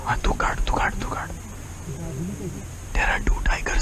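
Hushed whispering voices in two short spells, one at the start and one near the end, with a faint low voice between them.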